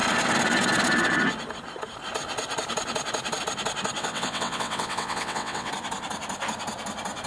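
A small single-cylinder horizontal steam engine running on live steam from a fire-tube boiler, its exhaust giving a rapid, even chuffing. It opens with a loud rush of steam lasting nearly two seconds that cuts off sharply.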